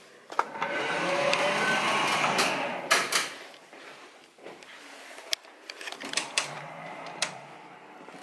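A glass door clicks open, followed by a steady rushing noise for about two and a half seconds as the person steps outside. Then come a few sharp clicks and taps from handling and footsteps. The sound cuts off just before the end.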